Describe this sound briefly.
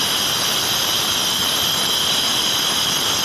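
Handheld angle grinder running under load, its disc grinding the edge of a sink cutout in a granite countertop, with a steady high motor whine over the grinding noise.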